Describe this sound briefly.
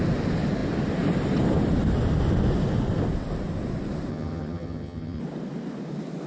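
Surf washing onto a sandy beach, with wind buffeting the microphone.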